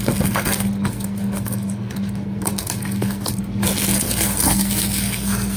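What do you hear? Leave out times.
Plastic shrink wrap being torn and peeled off a trading-card hobby box, crinkling, with scattered sharp crackles.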